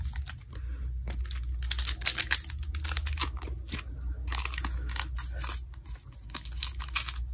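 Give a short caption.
Foil wrapper of a trading-card pack crinkling as it is torn open, with the cards inside handled.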